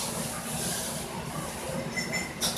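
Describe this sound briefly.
Steady low rumble of shop background noise.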